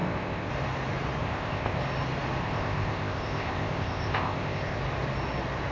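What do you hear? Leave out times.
Steady mechanical drone of heavy engines or machinery, with a constant low hum under an even wash of noise.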